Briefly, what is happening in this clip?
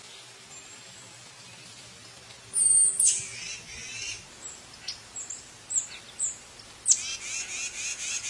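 Tufted titmouse calling in repeated bouts.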